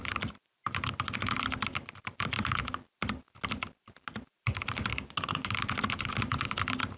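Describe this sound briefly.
Typing on a custom 60% mechanical keyboard with lubed Cherry MX Black linear switches, a carbon fiber plate, a bamboo case and PBT keycaps.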